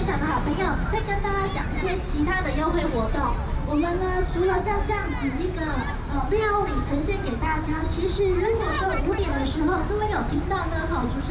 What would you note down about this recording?
In the Plaza, Traffic Sound, Festivals